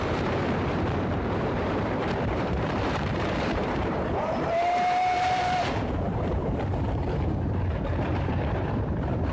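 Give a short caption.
Wind buffeting the microphone over the steady running of a Dayun motorcycle's engine and tyres at road speed.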